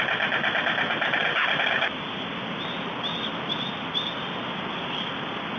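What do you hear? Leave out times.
White stork bill-clattering.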